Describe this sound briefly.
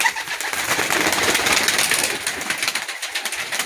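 Domestic pigeons cooing in a loft over a dense, crackly noise, broken by a few short pauses.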